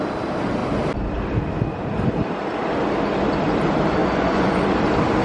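Steady heavy mechanical rumble of container-port machinery, growing slowly louder.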